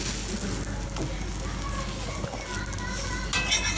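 A stuffed wheat paratha sizzling in butter on a cast iron tawa as a steel spatula presses it. Near the end come a few sharp clicks and knocks as the spatula strikes and scrapes the pan, turning the paratha.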